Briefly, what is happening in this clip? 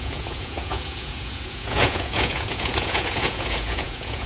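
Frozen jute mallow (saluyot) leaves sizzling as they are crumbled by hand into hot oil with garlic and coriander in a large stainless stockpot. There is a steady hiss, broken by several short knocks as clumps drop in.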